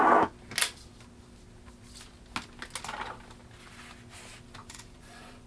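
BC-1306 WW-II field radio receiver playing shortwave audio, cut off abruptly about half a second in as its front-panel knob is turned. A sharp click and then a few light clicks and knocks of handling follow, over a faint steady hum.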